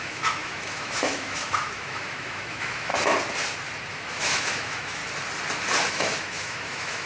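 A plastic toy shopping cart clattering and knocking on a concrete floor as cats climb and scramble over it: a string of separate light knocks, the loudest about two and a half seconds in, over a steady hiss.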